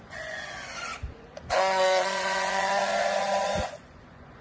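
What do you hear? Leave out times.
Battery-powered handheld strapping tool working a plastic strap around a bale: short motor runs while tensioning the strap.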